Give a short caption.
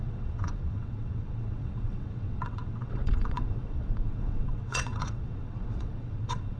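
Scattered metallic clicks and knocks of hand tools working on a 2015 Ski-Doo Summit 800 E-TEC snowmobile's clutch while the belt deflection adjuster is loosened.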